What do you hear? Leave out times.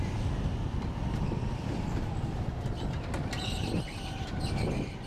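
Rental go-kart running at full speed, recorded from a camera on the kart: a steady rumble and a motor tone that rises and falls with speed.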